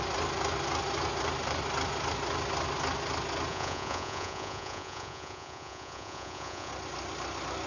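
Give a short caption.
Alan Keef four-wheel diesel-hydraulic narrow-gauge locomotive running with its engine idling.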